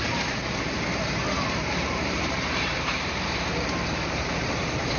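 Steady fairground din: a continuous mechanical rumble mixed with a murmur of voices, with no single sound standing out.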